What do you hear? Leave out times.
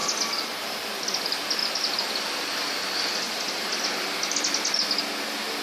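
Repeated bursts of rapid, high-pitched chittering calls from the flock circling overhead, which the uploader takes for bats; their swept-wing shape and calls fit chimney swifts.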